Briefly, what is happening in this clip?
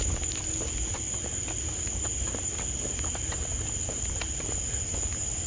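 Summer night insects chirring steadily in a high, continuous drone over a low steady rumble, with a few faint clicks.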